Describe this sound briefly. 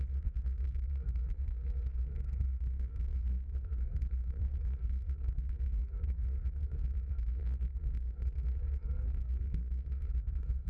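Wind and road rumble on the microphone of a handlebar-mounted camera on a moving road bike: a loud, steady low rumble.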